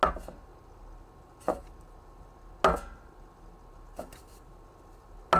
Sound effects > Objects / House appliances
A metal bucket picking up and putting down.